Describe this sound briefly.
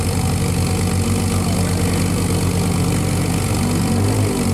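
Ferrari 458 Speciale's naturally aspirated V8 idling steadily.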